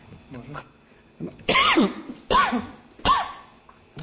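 A person coughing three times, a little under a second apart, the first cough the loudest, each trailing off lower in pitch.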